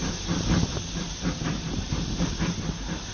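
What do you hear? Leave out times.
Heritage passenger train running along the line, heard from an open carriage window: a steady low drone and hiss with fast, even clatter from the wheels and running gear.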